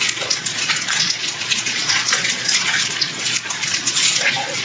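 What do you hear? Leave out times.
Slices of pork belly (samgyeopsal) sizzling on a hot grill plate: a steady hiss dotted with many small crackles, as the meat is laid on and moved about with metal tongs.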